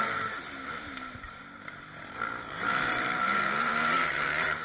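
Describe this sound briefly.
Dirt bike engine being ridden hard.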